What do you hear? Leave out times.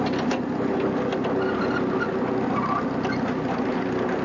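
Engine of a miniature railway locomotive running steadily as it hauls the train along the track.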